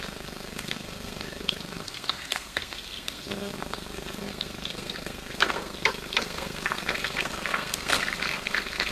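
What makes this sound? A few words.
frying fish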